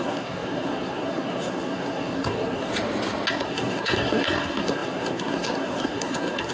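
Light metallic clicks and clinks as the valve clamp, bolt and nut on a Track C1 piston pump head are handled and finger-tightened. The clicks come in a scattered run from about two seconds in, thickest over the next couple of seconds, over a steady low hiss.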